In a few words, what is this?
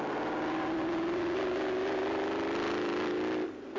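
racing car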